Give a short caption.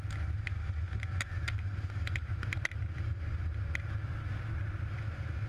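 Snowmobile engine running steadily under way, heard from on the machine, with frequent short rattles and knocks as it rides over the snow.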